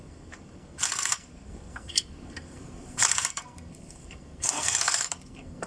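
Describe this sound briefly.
Hand socket ratchets clicking in quick runs with short pauses as bolts are turned down by hand.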